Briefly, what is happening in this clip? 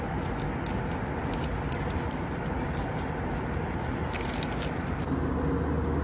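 Steady cabin noise of a jet airliner in flight, with a few crinkles of a plastic snack packet being handled.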